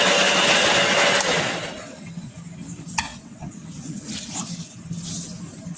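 Oster hair dryer blowing over a paper towel to dry a water spot, switched off about one and a half seconds in, its noise dying away within half a second. Then a few light rustles and a sharp click as the paper towels and dryer are handled.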